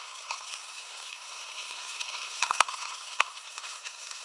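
Creamy gratin sauce bubbling and sizzling in a cast-iron skillet, with a handful of sharp pops.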